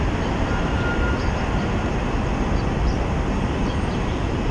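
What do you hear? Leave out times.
Steady city background noise: a continuous rumble and hiss of distant traffic with no distinct events.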